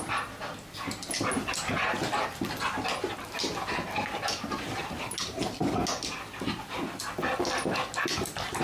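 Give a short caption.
Two dogs play-fighting, a large ginger dog and a small black dog: a busy, irregular stream of yips, whimpers and panting mixed with the scuffles and thumps of their paws.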